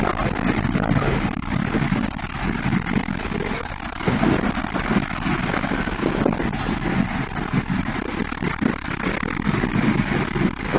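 Steady road and engine noise heard from inside a moving car's cabin, with an uneven low rumble.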